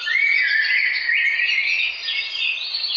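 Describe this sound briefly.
Many small birds chirping and twittering at once, a dense continuous chorus of short rising and falling calls.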